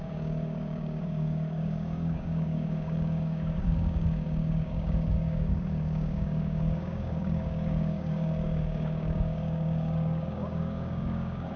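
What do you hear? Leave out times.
Motorboat's outboard engine running steadily with a droning hum.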